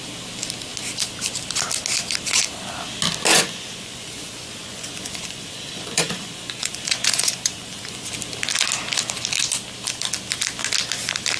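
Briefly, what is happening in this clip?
Foil trading-card booster pack being torn open and crinkled by hand: irregular clusters of crackling and tearing.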